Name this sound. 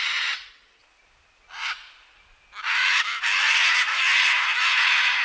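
macaw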